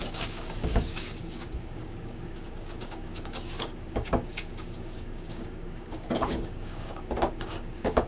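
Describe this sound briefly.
Hands handling and opening a cardboard trading-card box: scattered short rubs, scrapes and taps of cardboard sliding and being set down on a table.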